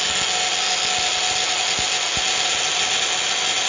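Electric blender's small grinding jar running at full speed, grinding oil-fried nigella (kalo jira) seeds into powder. A loud, steady whirr.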